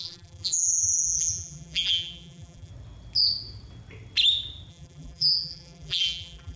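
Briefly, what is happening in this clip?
Kolibri ninja (konin) sunbird chirping.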